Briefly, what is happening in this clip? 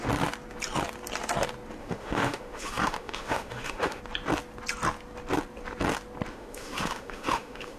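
Frozen matcha shaved ice being bitten and crunched in the mouth.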